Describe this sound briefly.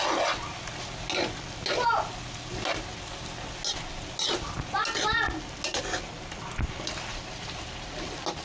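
Pieces of chicken being stirred in a pan as they cook down in their juices: irregular scrapes and knocks of the utensil against the pan over a steady sizzle.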